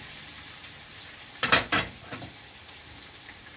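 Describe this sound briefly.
Chopped green peppers frying in oil in a stainless steel pan, a faint steady sizzle. A few sharp clinks of metal utensils come over it.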